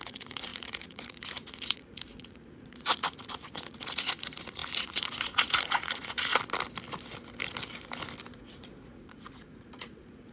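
A foil 2018 Donruss football card pack being torn open and crinkled by hand, a dense crackling that is loudest in the middle and dies away about eight seconds in.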